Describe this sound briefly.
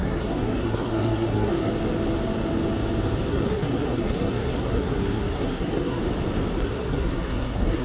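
Steady outdoor rumble of wind and sea surf on a rocky shore, even throughout with no distinct events.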